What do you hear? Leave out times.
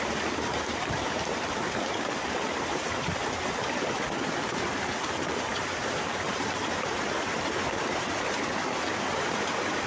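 Heavy rain falling steadily, pattering on the tarpaulin shelter overhead.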